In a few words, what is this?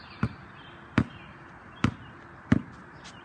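basketball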